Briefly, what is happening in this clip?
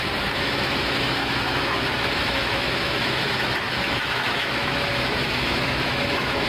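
Kobelco SK200 Geospec hydraulic excavator's diesel engine running steadily as the machine works a soil pile, with a higher-pitched tone that comes and goes over the engine note.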